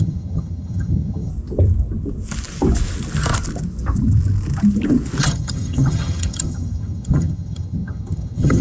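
Low rumble of wind and water around a small fishing boat, with a few sharp clicks and knocks.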